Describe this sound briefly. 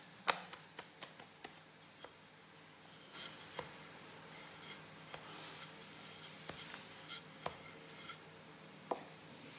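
Wooden rolling pin and hands working a sheet of puff pastry dough on a floured silicone mat: soft handling noise with scattered taps and knocks.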